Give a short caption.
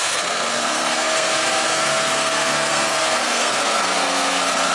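Peugeot 205 engine starting up: a loud, rough burst of noise as it catches.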